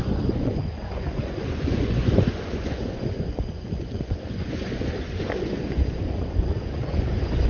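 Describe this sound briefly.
Wind buffeting the microphone in gusts, a heavy low rumble.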